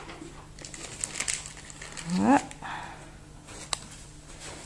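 Crinkling and rustling of Pokémon card packaging being handled. A short rising vocal sound comes about halfway through, and a faint click follows a little later.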